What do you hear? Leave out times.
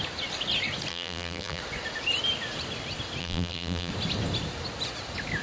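Birds chirping and calling all through, short scattered chirps over a steady outdoor hiss.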